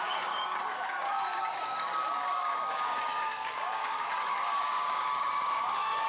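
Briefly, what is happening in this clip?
Audience cheering and screaming, with many high voices in long overlapping cries.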